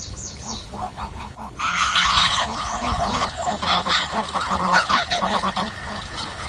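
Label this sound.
goose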